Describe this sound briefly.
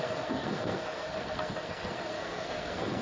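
Engine of an old Toyota Land Cruiser ute running at low revs as it crawls over rough, rutted dirt.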